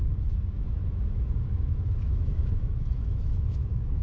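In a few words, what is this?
car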